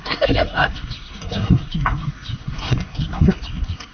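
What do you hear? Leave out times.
Outdoor farmyard sounds: scattered knocks and footsteps over low rumbles.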